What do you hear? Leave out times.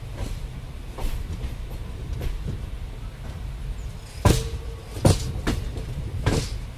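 Passenger train coaches running with a steady rumble, the wheels clacking sharply over rail joints and points.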